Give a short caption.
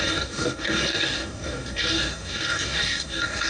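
Sewer inspection camera's push cable scraping and rubbing as it is fed down the main sewer line.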